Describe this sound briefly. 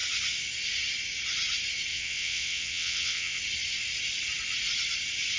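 A dense, steady chorus of insects buzzing and shrilling, with a thinner, higher shrill swelling and fading above it.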